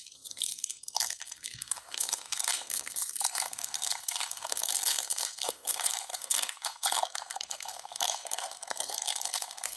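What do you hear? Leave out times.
Foil wrapper of a Pokémon TCG booster pack crinkling and tearing as it is peeled open by hand, an irregular run of crackles and snaps.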